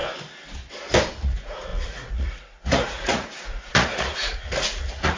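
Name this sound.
boxing gloves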